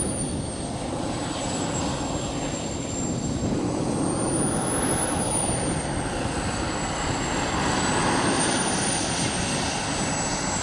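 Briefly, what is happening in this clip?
Model jet turbine of about 30 kg thrust in a large radio-controlled Mirage 2000, running at taxi power. Its high whine rises in pitch early on and holds steady.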